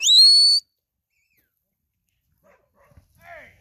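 A handler's sharp rising whistle, about half a second long, right at the start: a command to a working stock dog herding cattle.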